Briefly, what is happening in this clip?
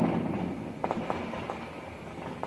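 Fireworks show.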